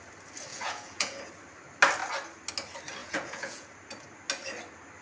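Steel spoon stirring chopped beetroot and tomato in a stainless steel saucepan, scraping and clinking against the pan several times, loudest about two seconds in.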